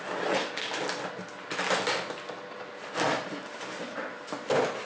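Packing tape being ripped off a cardboard box and its flaps pulled open: a run of rough tearing and scraping noises, the loudest a little after three seconds in and again near the end.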